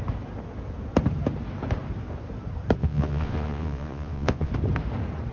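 Aerial fireworks going off in a string of about eight sharp bangs at uneven intervals, over a steady low rumble.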